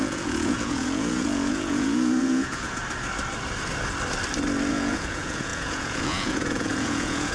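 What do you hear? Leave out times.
Dirt bike engine being ridden hard, the throttle opening and closing again and again so the engine note keeps rising and falling.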